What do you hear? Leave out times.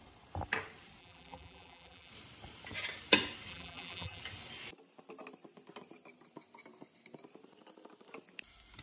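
Onion, tomato paste and shredded chicken frying in oil in a non-stick pan. There are first some sharp knocks and taps of bowl and utensils.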